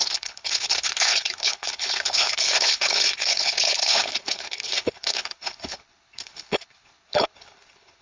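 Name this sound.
card pack wrapper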